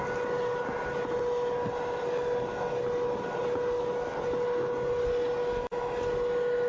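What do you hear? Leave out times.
Comfyer 22.2 V cordless handheld vacuum running steadily, a high motor whine over the rush of air through its crevice tool as it sucks dirt off a rubber floor mat.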